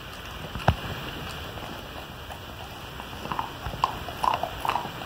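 Border collie chewing a dog treat: one sharp crunch about half a second in, then a run of small crunches and clicks a few seconds later.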